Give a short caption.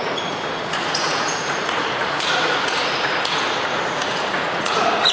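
Table tennis rally.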